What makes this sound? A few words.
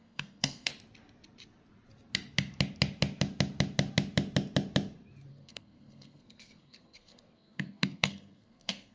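hand tool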